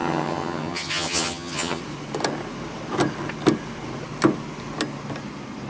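The switch of a 1988 Buick Electra Estate wagon's overhead reading light being flicked again and again: a rattle about half a second in, then a run of single sharp clicks about half a second to a second apart, over a faint steady hum. The switch is a little off, so the lamp does not come on reliably.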